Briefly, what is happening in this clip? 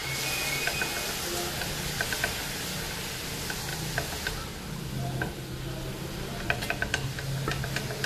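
Grated carrots frying in ghee in a metal pot, sizzling steadily while a spatula stirs them, with scattered clicks and scrapes against the pot.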